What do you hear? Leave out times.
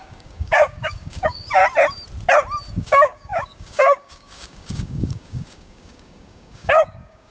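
Squirrel dog barking treed at the base of a tree while jumping up the trunk: the tree bark that tells the hunters a squirrel is up the tree.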